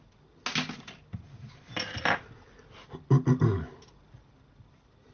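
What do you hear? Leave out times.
Small metal repair tools clinking and tapping against hard parts on a work surface in a few short clattering bursts.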